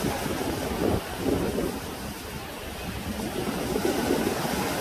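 Ocean surf: waves breaking and washing in as a loud, steady roar, with wind buffeting the microphone.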